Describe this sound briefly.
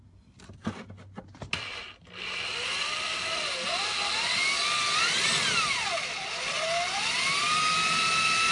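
Handheld cordless drill boring through a vehicle's rusty sheet-metal floor pan. After a few clicks and knocks while the bit is set in place.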